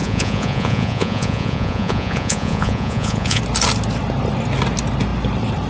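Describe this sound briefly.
Someone chewing fried chicken strips, with scattered small clicks and rustles from a paper wrapper and a dipping-sauce cup being handled. Underneath is a steady low hum of a car cabin.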